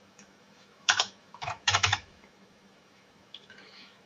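A few keystrokes on a computer keyboard: one about a second in, then a quick run of three or four keys just before two seconds, as a 200-day moving average is typed into charting software.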